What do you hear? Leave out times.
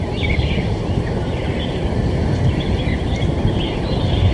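Many birds chirping in a dense, continuous twitter of short calls over a steady low background rumble.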